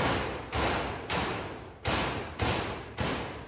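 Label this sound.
hammering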